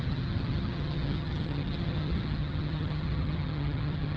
Sec., Fuxing S. Rd., Da'an Dist. - Small park
Traffic Sound, Small park